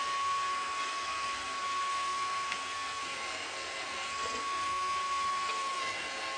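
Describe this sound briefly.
Mini lathe running at about 1150 rpm with a steady high whine, which sags slightly in pitch now and then, while a twist drill in the tailstock bores into the spinning workpiece.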